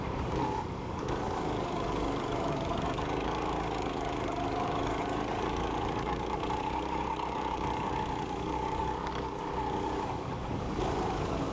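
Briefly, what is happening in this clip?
Go-kart's small engine running hard, heard close up from on board, its pitch rising and falling with the throttle through the turns and dipping briefly a few times when the driver lifts off.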